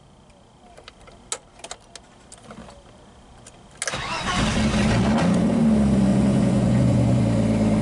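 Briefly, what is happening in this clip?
BMW E30 engine starting after years of sitting: a few clicks from the key and ignition switch.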